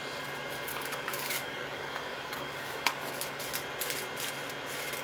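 Steady low room hum with scattered light clicks and rustling, like small objects being handled, with a sharper click about three seconds in.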